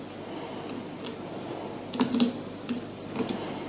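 Light, scattered clicks and taps of small parts being handled at a fly-tying vise, mostly in the second half, with a cluster of them a little over two seconds in.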